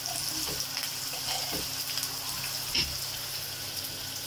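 Mutton mince kebabs sizzling steadily as they shallow-fry in oil in a pan, with a few light clicks of metal tongs, the sharpest about three seconds in.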